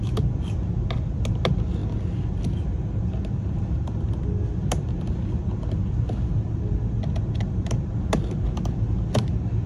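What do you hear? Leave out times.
Sparse small clicks and taps of a precision screwdriver working the screws on a laptop's system board, over a steady low hum.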